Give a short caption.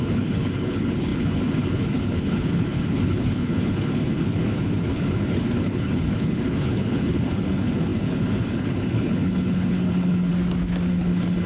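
Cabin noise inside a Boeing 737-800 with CFM56 engines as it lands: a steady, loud rush of engine and air noise.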